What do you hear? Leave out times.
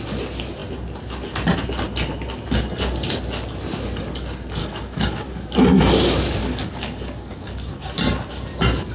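Bare hands mixing rice and egg curry on stainless steel plates, fingers scraping and tapping the metal, with eating noises. The sounds come and go.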